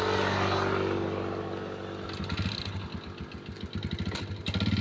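A motorcycle engine running, a steady low hum that turns into a fast, uneven chugging about two seconds in and gets louder near the end.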